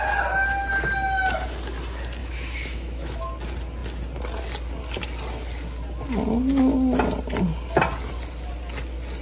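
A rooster crows once near the start, a call of about two seconds that holds a steady pitch and then stops. Later come a short low vocal sound and a few sharp knocks.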